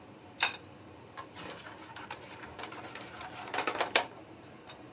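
Metal tongs clinking and scraping against a sauté pan as pieces of fish are turned in a cream sauce. There is a sharp click about half a second in, light scattered taps, and a quick run of louder clinks around four seconds, over a steady low background hum.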